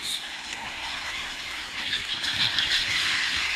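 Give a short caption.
Small waves lapping and trickling at the water's edge, an even rushing wash with a low rumble of wind on the microphone and a few faint knocks.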